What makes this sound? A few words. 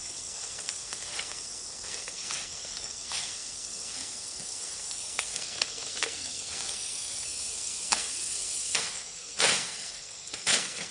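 machete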